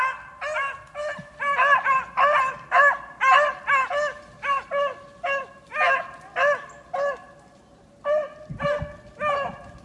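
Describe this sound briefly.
Two beagles baying as they run a rabbit's scent track.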